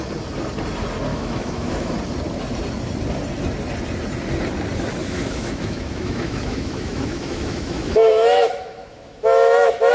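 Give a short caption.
A Shay geared steam locomotive's whistle sounding several notes at once in long blasts.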